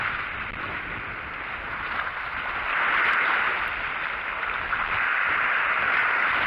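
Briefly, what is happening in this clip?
Sea waves breaking and washing over rocks at the shoreline close by.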